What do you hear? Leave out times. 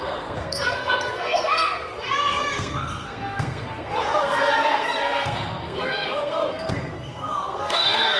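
Volleyball rally in a gym hall: sharp hits of the ball among players' calls and spectators' shouts, echoing in the hall.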